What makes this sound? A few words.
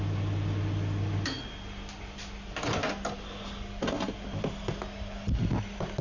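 microwave oven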